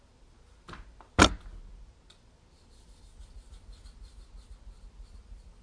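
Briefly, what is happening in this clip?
A kitchen knife blade stroked back and forth on a whetstone in a holder, quick even scrapes with fingertip pressure on the blade, at the polishing stage of sharpening.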